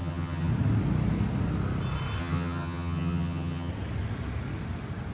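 Road traffic on a busy city street: a steady low rumble of passing vehicles that grows louder about half a second in.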